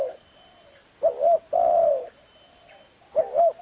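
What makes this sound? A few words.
dove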